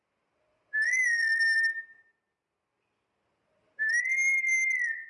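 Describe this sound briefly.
Black-capped lory whistling.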